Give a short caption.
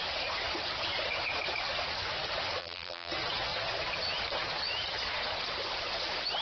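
Shallow stream trickling steadily over stones.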